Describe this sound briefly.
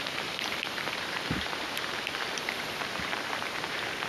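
Steady rain falling on lake water, with scattered sharp ticks of nearby drops.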